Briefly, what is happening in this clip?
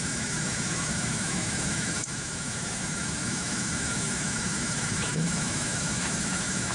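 Steady background hiss with a faint steady tone and a low hum.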